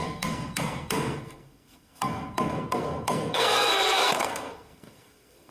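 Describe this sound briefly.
Hammer driving nails to fasten a metal electrical box to a wood stud: two runs of four sharp strikes, each leaving a short ringing tone.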